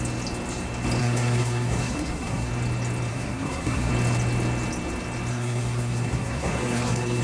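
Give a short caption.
Reef aquarium circulation pumps running.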